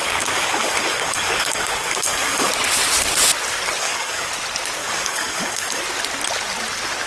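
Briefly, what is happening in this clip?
A river flowing steadily over rocks, with sharp pops and crackles from a wood campfire scattered through.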